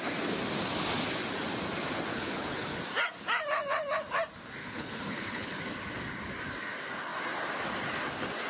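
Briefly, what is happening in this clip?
Sea surf washing and breaking over rocks, a steady rushing noise.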